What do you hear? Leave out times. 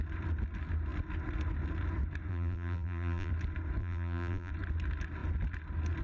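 Steady, loud low rumble of wind and road vibration picked up by a seat-post-mounted GoPro Hero 2 on a bicycle riding along a paved road.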